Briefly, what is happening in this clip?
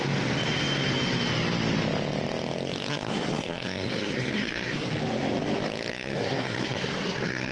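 Several supermoto motorcycle engines racing together, revving up and down, with rising and falling pitch as riders accelerate, brake and corner.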